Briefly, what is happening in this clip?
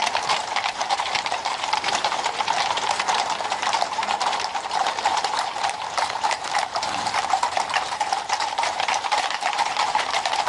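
A column of many shod horses walking on a paved street, their hooves clip-clopping in a dense, continuous run of overlapping hoofbeats.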